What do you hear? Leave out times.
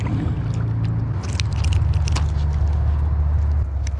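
Creek water heard through a camera held underwater: a loud, muffled low rushing and gurgling.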